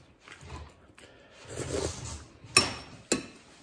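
A metal spoon clinking twice against a ceramic soup bowl, about half a second apart near the end, the first clink ringing briefly; a soft low sound comes a second before.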